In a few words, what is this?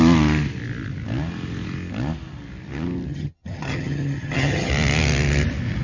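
motorcycle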